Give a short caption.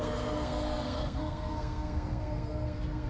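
Heng Long Atlantic RC yacht's electric motor and propeller whining as the boat runs on the water.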